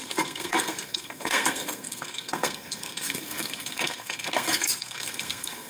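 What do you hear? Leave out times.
A screwdriver backing out the screws of an electric water heater's lower access cover.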